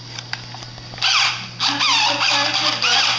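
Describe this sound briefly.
Cheap cordless drill running in spurts, its high motor whine rising and falling in pitch.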